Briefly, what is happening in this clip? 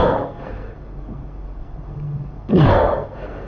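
A man's forceful exhalations of effort on each squat rep.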